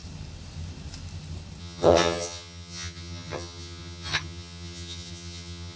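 Kitchen handling sounds from small glazed ceramic spice pots: a loud knock about two seconds in, then two small ringing clinks as a ceramic lid is lifted and set down, over a faint steady low hum.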